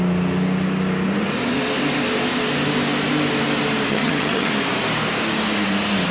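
Methanol-burning light super stock pulling tractor's turbocharged engine, steady at the start line. About one and a half seconds in it goes to full throttle and keeps running hard under load as it pulls down the track.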